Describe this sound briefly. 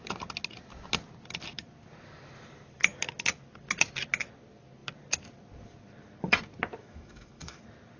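Scattered small clicks and taps of a flathead screwdriver and fingers working a main jet out of the float bowl of an Edelbrock 1406 four-barrel carburetor. The clicks come irregularly, in small clusters.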